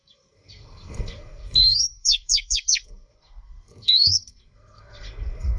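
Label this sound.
magpie-robin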